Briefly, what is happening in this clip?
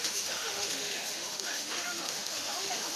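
Heavy rain falling steadily in a downpour, an even hiss throughout.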